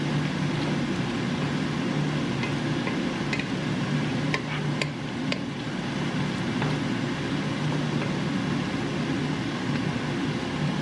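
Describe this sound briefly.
Creamy chicken and vegetable sauce bubbling and sizzling in a frying pan as mushrooms are stirred in, with a wooden spoon clicking and scraping against the pan. A steady low hum runs underneath.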